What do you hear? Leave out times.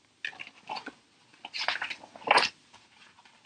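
Paper rustling and crinkling in irregular bursts as the pages of a picture book are handled and turned.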